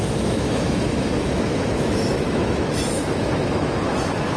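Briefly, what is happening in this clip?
CSX freight train rolling across a steel trestle bridge.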